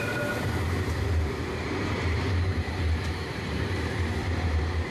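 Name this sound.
tram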